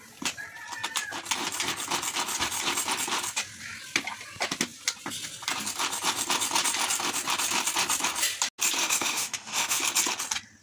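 Shallots being chopped: a dense run of quick cutting and rattling clicks, with a short break about eight seconds in.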